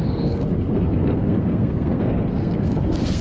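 Wind buffeting the microphone on a moving chairlift: a loud, steady low rumble without any clear rhythm.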